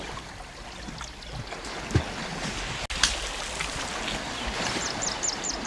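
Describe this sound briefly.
African savanna elephants splashing and sloshing in muddy river water as they bathe and play, with a few sharper splashes.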